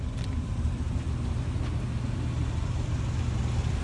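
Steady low hum of a 2005 Chevrolet Avalanche pickup running at idle, heard from inside the cab.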